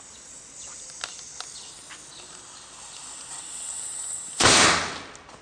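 Dry ice in water inside a capped 5-litre plastic bottle, fizzing with a faint high hiss and a few small clicks as the cap is screwed on. About four and a half seconds in the pressurised bottle goes off with a single loud bang that trails away in about half a second.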